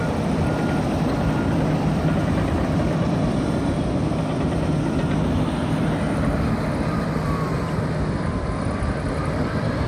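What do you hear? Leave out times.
Caterpillar crawler bulldozers' diesel engines running as they push wet sand through dredge slurry, over a steady loud rush of noise.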